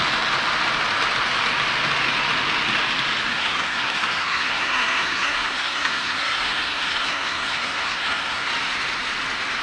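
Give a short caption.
H0-scale model goods train rolling along the track: the wagons' wheels on the rails give a steady hiss that fades slightly as the train moves off.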